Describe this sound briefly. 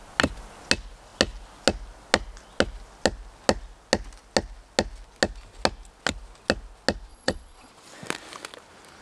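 A wooden spile being driven into a birch trunk with the head of a small axe for sap tapping.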